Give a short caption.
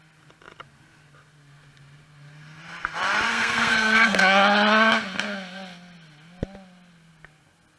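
Rally car passing at speed on a wet road, its engine revving up as it goes by over the hiss of tyres on wet tarmac, with a sharp crack mid-pass. A few sharp clicks come before the car arrives.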